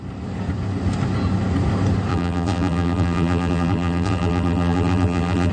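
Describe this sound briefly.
A CC 201 diesel-electric locomotive rumbles past, hauling its passenger cars, with a few sharp clicks from the running gear.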